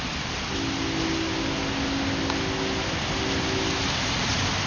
Castlewood Loop, Eureka, Missouri, USA - Tall Grass
Wind gusts through tall dry grass. Distant train horn starts at 1:23.
17 October, 16:13